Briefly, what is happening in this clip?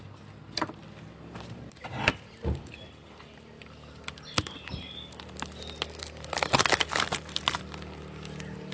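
Scattered sharp knocks and clicks over a steady low hum.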